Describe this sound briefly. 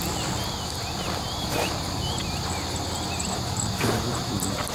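Insects in the grass trilling steadily.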